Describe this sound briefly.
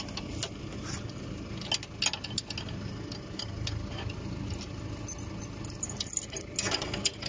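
Short, irregular metal clinks and rattles of a chain and wire being handled against the steel frame of a John Deere 349 square baler.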